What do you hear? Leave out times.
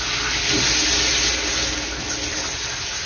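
Kitchen faucet running into a sink while bowls are rinsed and hands washed.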